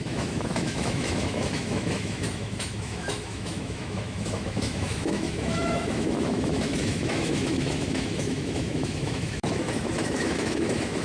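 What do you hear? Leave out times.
Passenger train running at speed, heard from inside a moving carriage: a steady rumble with the wheels clattering over the rail joints.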